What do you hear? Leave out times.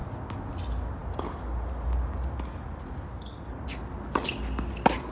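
Singles tennis rally on an outdoor hard court.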